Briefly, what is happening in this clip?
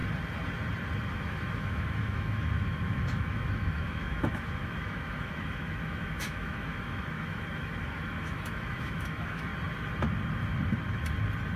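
Airbus A380 cabin noise while taxiing.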